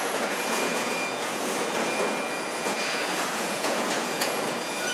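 Steady machinery noise of a car body shop's robot line: a continuous hiss and whir with faint high whining tones and a few light clicks.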